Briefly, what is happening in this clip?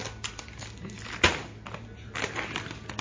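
Plastic packaging crinkling and rustling in irregular bursts as it is handled.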